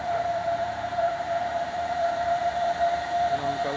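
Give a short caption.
Heavily loaded Mitsubishi Fuso truck labouring uphill, with a steady high whine from the drivetrain over the engine, growing louder as it comes closer.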